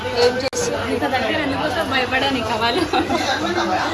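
People talking and chattering in Telugu, with a brief drop-out in the audio a little under a second in.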